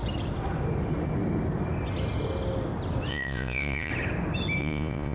Av. Camille Flammarion, Toulouse, France - Jolimont 02
ambience Parc 02
Captation ZoomH4n
France métropolitaine, France